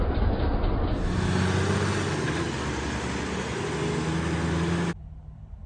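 MAN refuse truck's diesel engine running close by with a steady clatter, then rising and falling in pitch as the truck drives off. About five seconds in, it cuts abruptly to a much quieter low rumble.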